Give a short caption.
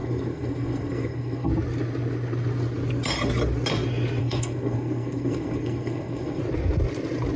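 Sauce simmering in a wide metal pan with a low, steady bubbling, broken a few times by a metal ladle clinking against the pan.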